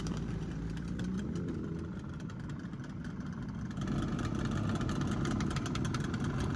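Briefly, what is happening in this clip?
Yamaha RD350 two-stroke parallel-twin engine in a Lambretta scooter, running through its twin exhausts.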